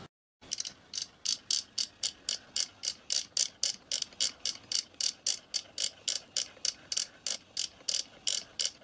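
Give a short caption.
A miniature steam locomotive's mechanical lubricator being worked by hand on the bench.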